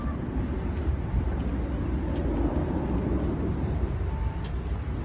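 Wind buffeting the microphone outdoors, a low, fluttering rumble that covers the quieter open-air background.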